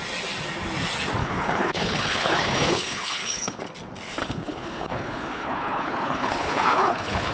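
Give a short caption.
Wind rushing over the microphone as a mountain bike is ridden at speed, rising and falling, with a few brief breaks.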